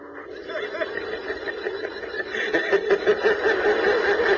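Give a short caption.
A man's message on an answering machine: spitting noises over the small speaker.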